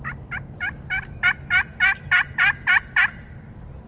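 A run of about a dozen wild turkey yelps, each note breaking from high to low, at a steady pace of about three a second. They grow louder as the series goes on and stop about three seconds in.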